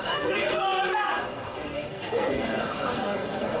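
Only speech: several people talking and chattering at once.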